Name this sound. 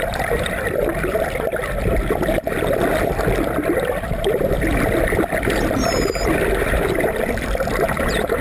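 underwater water noise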